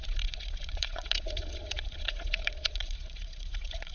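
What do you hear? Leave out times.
Water heard underwater.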